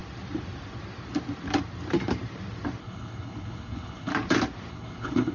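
A few short knocks and clicks of objects being handled, the loudest a sharp knock about four and a half seconds in, over a steady low hum.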